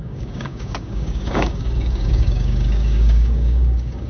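A low rumble that swells over the second half, with a few short rustles and clicks of denim jeans being handled.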